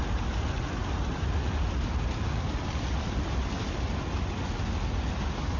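Steady outdoor noise: a low, fluttering rumble with an even hiss over it, typical of wind buffeting the microphone by open water, with no distinct events.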